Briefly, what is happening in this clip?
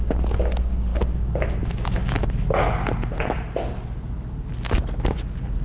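Scattered footsteps and small knocks on a hardwood floor.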